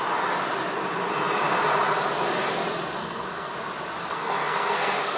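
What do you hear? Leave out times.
Slow city traffic heard from inside a car: the running engines of nearby cars, trucks and buses.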